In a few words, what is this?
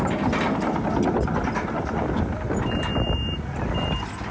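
reversing alarm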